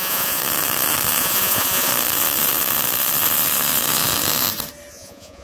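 MIG welding arc from an Arccaptain MIG 200 welder on thin-wall 1/16-inch mild steel square tubing, run slowly so the weld melts in better. A steady sizzle that cuts off abruptly about four and a half seconds in when the trigger is released.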